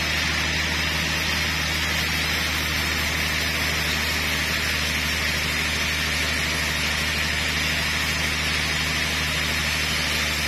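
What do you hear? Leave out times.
Large Haita Iron Works band saw running steadily while resawing a trembesi (rain tree) slab: an even machine drone with a steady low hum under a hiss.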